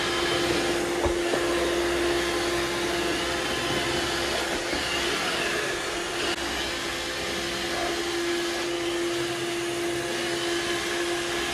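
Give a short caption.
Roomba robotic vacuum running: a steady motor hum with one constant tone and an even hiss, broken by a few brief faint knocks.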